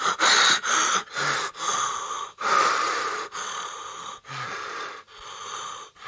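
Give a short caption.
A person breathing in fast, ragged, irregular gasps: frightened breathing.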